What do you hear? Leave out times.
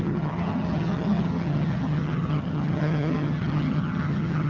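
Several motocross bikes running hard and revving as they ride past one after another, their engine pitch rising and falling with the throttle and gear changes.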